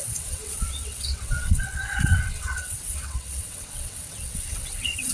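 A rooster crowing faintly about one and a half seconds in, over a low gusty rumble.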